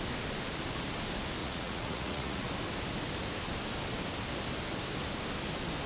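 Steady, even rushing noise of water moving past the boat's bow, heard close on a bow-mounted camera's microphone, with no distinct splashes or strokes.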